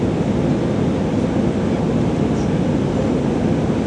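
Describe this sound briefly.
Steady cabin noise of an Airbus A319 climbing after takeoff: a low, even rumble of the jet engines and rushing air.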